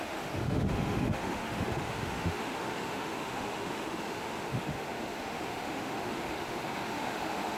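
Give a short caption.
Surf washing onto a sandy beach in a steady, even wash of waves.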